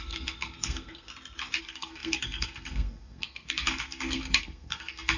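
Typing on a computer keyboard: quick, irregular keystroke clicks in runs, with a short pause about three seconds in.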